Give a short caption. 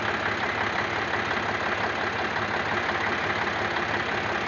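Road grader's diesel engine running steadily.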